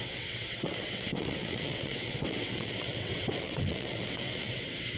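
Firecrackers going off: about seven short, sharp pops at uneven intervals over a steady hiss.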